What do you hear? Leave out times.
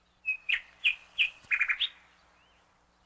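A songbird chirping in three bouts of quick, evenly repeated notes.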